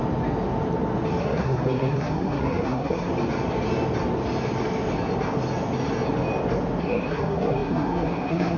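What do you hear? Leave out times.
MTR M-train passing through the station without stopping: a steady rumble of wheels and running gear on the track, with brief high wheel squeals coming and going.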